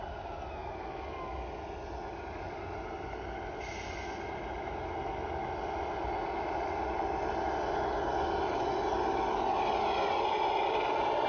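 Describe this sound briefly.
Radio-controlled Tamiya Scania R620 truck tractor driving, its electric drive giving a steady pitched mechanical running sound.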